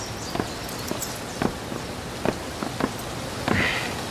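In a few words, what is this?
footsteps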